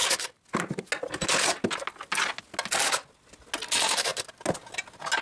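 Cordless DeWalt driver backing out the bolts of a small engine's metal fan shroud in several short bursts, mixed with clinks and scrapes as the bolts and the shroud are handled and the shroud is pulled off.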